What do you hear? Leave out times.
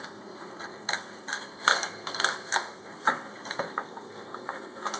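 German Shepherd puppy eating dry kibble from a bowl.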